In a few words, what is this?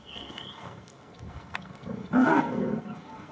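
leopard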